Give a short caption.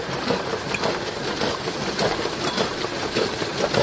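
GSF 1100 folder gluer running, its belts, rollers and folding guides carrying carton blanks through with a dense, rapid mechanical clatter of clicks.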